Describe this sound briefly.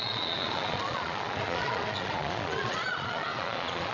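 Volleyball rally in a large echoing hall: the ball struck a few times against a constant babble of voices and shouts from players and spectators on many courts.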